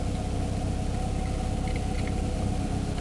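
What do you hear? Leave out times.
A car engine idling steadily, heard close up with the hood open.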